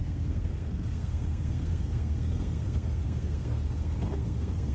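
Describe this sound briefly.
Mitsubishi L300 pickup driving slowly over a rough dirt track, heard from inside the cab: a steady low engine and road rumble.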